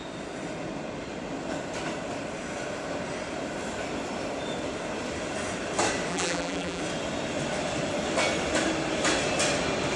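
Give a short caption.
Freight train hauled by an SBB Re 620 electric locomotive approaching, its rumble building steadily.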